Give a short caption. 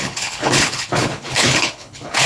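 Screwdriver working the terminal screws on a fluorescent light fitting's connector block, retightening the wire contacts: a series of short, irregular scrapes and clicks of metal and wire.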